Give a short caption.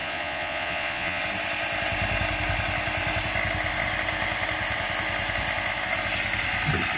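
Portable electric air compressor running with a steady buzz as it pumps up a flat pickup-truck tire. Two stretches of low rumble come and go under it.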